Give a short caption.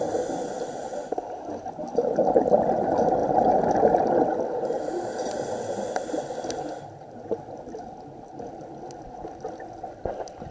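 Scuba diver breathing underwater through a regulator.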